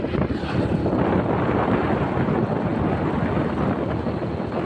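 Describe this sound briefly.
Wind rushing and buffeting over the microphone of a moving motorcycle, a dense steady rumble mixed with the bike's running noise.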